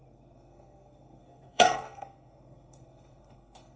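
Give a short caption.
Ice cubes dropped into a glass.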